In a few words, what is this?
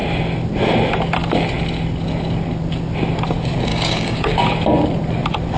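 breathing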